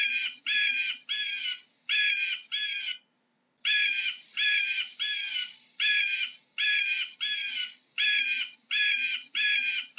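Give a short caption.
Bald eagle calling.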